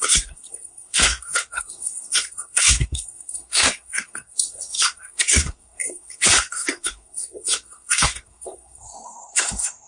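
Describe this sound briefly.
Hands working slime and small toys close to the microphone.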